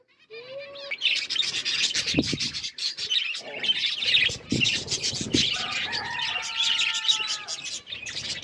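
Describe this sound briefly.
A flock of budgerigars chattering and warbling, a dense stream of rapid high chirps from many birds at once.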